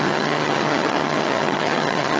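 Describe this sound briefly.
AMEIFU FXAP2W HEPA air purifier's fan running through its speed settings.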